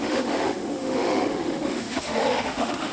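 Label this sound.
butane torch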